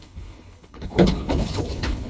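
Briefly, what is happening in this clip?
Doors of a 1965 Fiam traction elevator being worked.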